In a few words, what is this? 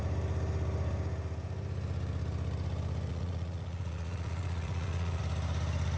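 engine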